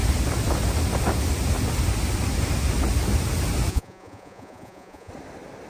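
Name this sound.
rushing noise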